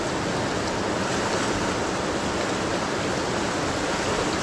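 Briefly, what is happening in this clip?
The Seti River rushing steadily, an even wash of water noise.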